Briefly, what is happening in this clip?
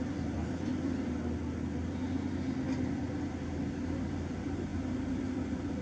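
Diesel engine of a Caterpillar 320D L long-reach excavator running steadily under load as the arm digs and swings.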